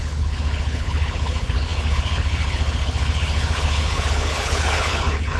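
High-pressure drain jetter's engine running steadily on low revs, with water hissing and rushing as the jet flushes anode sediment out of a storage hot water tank, building and getting louder toward the end.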